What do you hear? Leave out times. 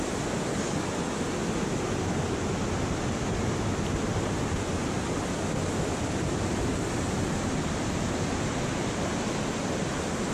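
Creek water rushing steadily over boulders, an even unbroken rush.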